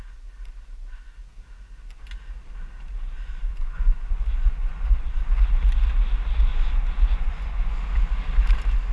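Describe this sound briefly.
Wind buffeting a helmet-mounted camera's microphone as a mountain bike speeds down a dirt trail.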